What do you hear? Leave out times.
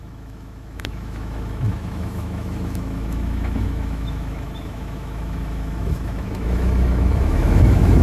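A moving car's engine and road noise, heard from inside the car.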